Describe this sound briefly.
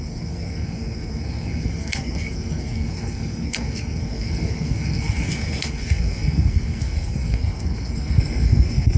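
Scissors snipping through tough marjoram stems.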